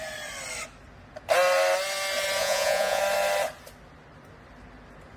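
Battery-powered handheld strapping tool running its motor on a plastic strap around a bale: a short whir that drops in pitch, then after a pause a louder steady whir for about two seconds that stops abruptly, the tool tensioning and then friction-welding the strap.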